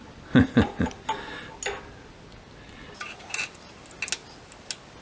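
Small metal parts clicking and knocking as a steel flange is slid over the milling machine's knee crank shaft and seated against the housing. A quick run of three knocks comes about half a second in, then scattered light clicks.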